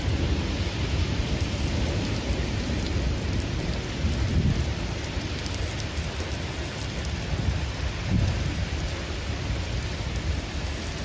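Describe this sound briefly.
Heavy, steady downpour of a thunderstorm, with a constant low rumble underneath.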